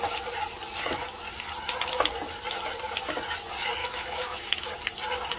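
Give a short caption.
Minced lemongrass sizzling and crackling in hot oil in a frying pan, stirred with wooden chopsticks, as it fries golden and fragrant.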